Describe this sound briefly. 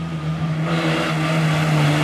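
Small hatchback rally car's engine pulling hard through a bend, its pitch climbing steadily.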